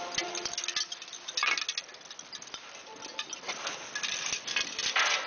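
Fine tinkling ticks and crackling from a red-hot raku-glazed pot sitting in burning sawdust, the glaze crazing as it cools, with one louder sharp crack about one and a half seconds in.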